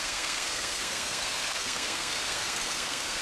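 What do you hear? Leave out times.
Steady heavy rain with rolls of thunder.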